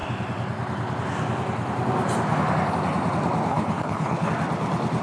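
Motorcycle engine running with a rapid, even pulse, getting a little louder about two seconds in.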